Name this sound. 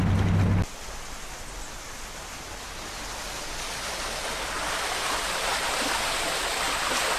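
boat engine, water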